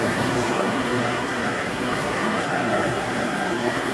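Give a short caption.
A steady hum made of several held tones over a constant background hiss, unchanging throughout.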